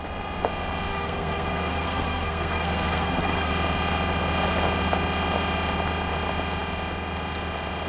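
A steady droning hum made of many held tones layered over a low rumble, slowly swelling and easing, with a few faint clicks.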